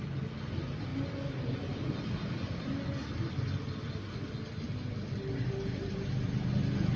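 Kitten purring close to the microphone: a low, steady rumble that eases off in the middle and grows louder again near the end.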